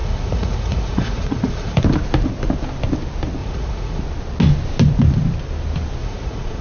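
A few faint taps, then one sharp knock nearly four and a half seconds in, followed at once by two softer thumps.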